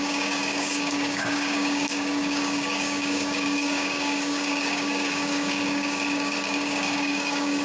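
A steady, even hum at one pitch, with a faint click about two seconds in.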